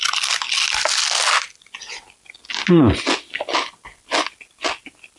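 A big bite into a taco in a crispy Parmesan cheese shell, the shell crunching and crackling for nearly two seconds, followed by soft, sparse crunching as it is chewed.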